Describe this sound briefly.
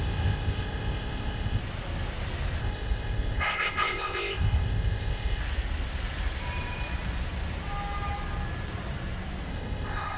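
Street traffic with a steady low rumble and car horns honking several times.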